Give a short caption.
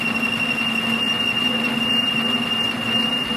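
Metal lathe boring a hole with a long-overhung boring bar, which gives off a steady high-pitched squeaking: chatter from the bar's long stick-out.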